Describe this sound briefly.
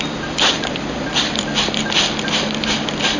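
A corella being misted with a water spray bottle: irregular soft rustles and short hissing spritzes.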